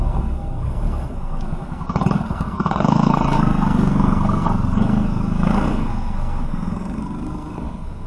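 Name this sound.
car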